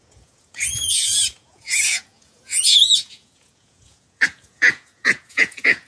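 Baboons calling: three shrill, wavering calls in the first half, then a quick run of short calls, about three a second, near the end.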